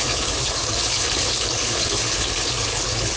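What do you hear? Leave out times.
Small whole aubergines deep-frying in hot oil in a stainless-steel fry basket.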